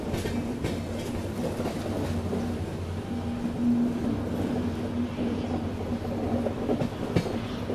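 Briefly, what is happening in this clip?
Passenger train running along the track, heard from on board: a steady rumble and hum with irregular sharp clacks of the wheels over rail joints.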